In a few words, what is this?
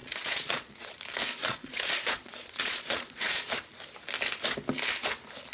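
slime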